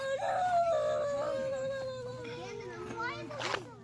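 A long, high-pitched whining cry that slowly falls in pitch over about three seconds, followed by a brief rustle near the end.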